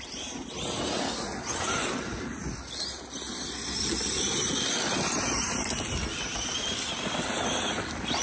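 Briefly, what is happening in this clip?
ARRMA Big Rock 6S RC monster truck's brushless electric motor whining and its tyres spinning and spraying loose dirt as it drifts. The sound swells and fades in long waves as the truck comes and goes.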